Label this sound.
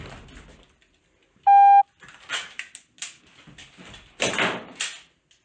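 shot timer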